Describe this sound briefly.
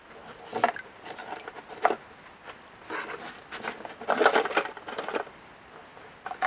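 Handling noises at a plastic bucket of acid.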